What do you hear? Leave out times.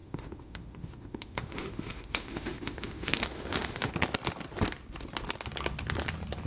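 Granola bag crinkling and rustling in the hands as granola is shaken out into a bowl.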